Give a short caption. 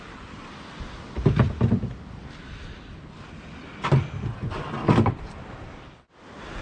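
Sea surf washing onto a sandy beach.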